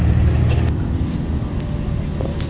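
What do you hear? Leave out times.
A vehicle engine heard from inside the cabin, pulling away and accelerating.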